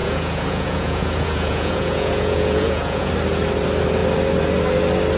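A vehicle engine running, its pitch rising slowly, dropping back about two and a half seconds in and rising again, over a steady high hiss.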